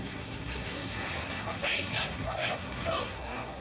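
Outdoor boat-and-water noise with wind on the microphone as an inflatable outboard rescue boat comes ashore, with a few short, high shouted calls around the middle.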